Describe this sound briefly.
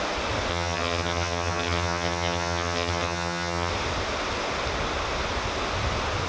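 Sea waves washing onto a rocky shore: a steady, even rush of surf.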